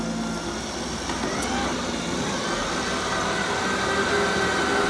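Shark ION RV700 robot vacuum running on carpet: a steady motor whir with a thin whine, growing louder as it comes closer.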